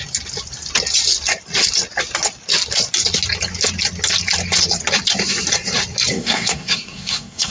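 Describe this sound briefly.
A man chewing a mouthful of food with his mouth closed: irregular wet clicks and smacks of the mouth throughout.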